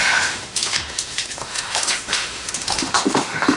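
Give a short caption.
Rustling and clattering of clothes and belongings being handled and pulled out of an open suitcase, with many small scattered knocks and clicks.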